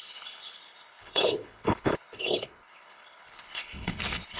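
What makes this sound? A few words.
clinking objects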